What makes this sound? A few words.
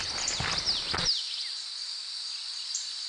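insects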